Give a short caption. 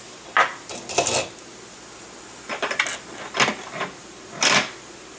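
Small tools and parts being handled and set down on a workbench: a scattered series of short clicks and clatters.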